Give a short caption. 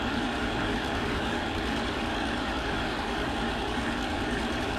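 Milling machine running a large fly cutter fitted with a TNMG434 carbide insert, taking a facing cut across a metal plate: a steady, even machining noise of motor, spindle and cutting.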